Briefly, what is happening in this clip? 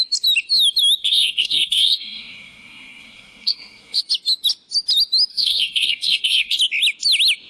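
House sparrows chirping.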